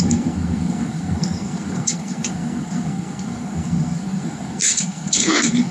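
Small side cutters snipping through the copper wire of a helical antenna coil: one sharp snip about five seconds in, followed by a short burst of handling noise, among faint clicks of the tool and wire being handled.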